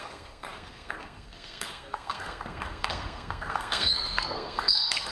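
Table tennis balls clicking on tables and bats in a large sports hall, a scatter of short sharp knocks, with a few brief high-pitched squeaks about three and a half to four and a half seconds in.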